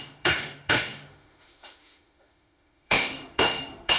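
Claw hammer striking a Mazda 626 flywheel to knock out its steel dowel pins. There are six sharp metallic blows, each with a short ring: three about half a second apart, a pause of about two seconds, then three more.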